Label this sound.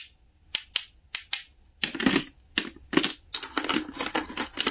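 wooden toy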